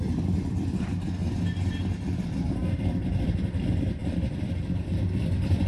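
Classic car engine running at low speed with a steady, deep rumble as the car rolls away.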